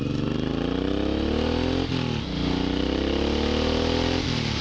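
Suzuki Boulevard M109R's big V-twin engine accelerating under way, its pitch climbing through the revs and dropping sharply at two upshifts, about two seconds in and near the end, then holding steady.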